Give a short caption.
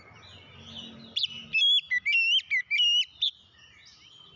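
Oriental magpie-robin (kacer) giving its calling screech.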